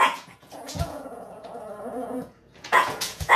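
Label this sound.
dog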